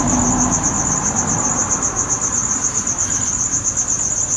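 Crickets chirping: a steady, high-pitched pulsing trill with many quick pulses a second.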